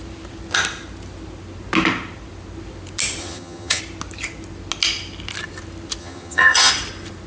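A small plastic slime tub being handled and opened, giving about six sharp plastic clicks and short crackles spread over several seconds. Near the end the slime is squeezed and pulled from the tub, making a longer wet squelch.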